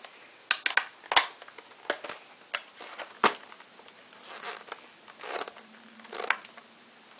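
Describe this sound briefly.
Packaging being opened and handled.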